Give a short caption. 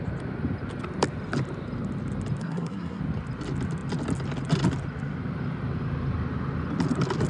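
Diesel locomotives of an approaching BNSF freight train, a steady low engine rumble that is not yet close.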